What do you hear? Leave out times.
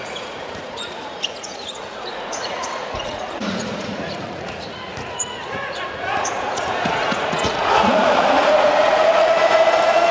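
Basketball game sound from the arena: a ball dribbled on the hardwood court amid the voices of a large crowd, cut from play to play.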